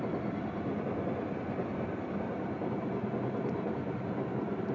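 Caterpillar D8T bulldozer's diesel engine running steadily, heard from inside the operator's cab.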